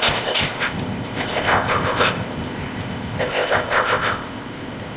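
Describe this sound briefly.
Chef's knife julienning red bell pepper on a bamboo cutting board: a quick run of sharp taps on the wood.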